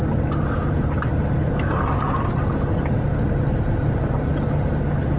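Steady low hum of a car idling, heard from inside the cabin, with a few faint small clicks.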